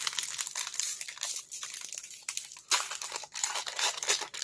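Foil wrapper of a Pokémon trading card booster pack crinkling and tearing as it is ripped open and peeled off the cards, an irregular continuous crackle.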